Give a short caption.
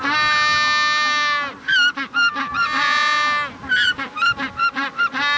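Male Magellanic penguin braying: runs of short honking notes.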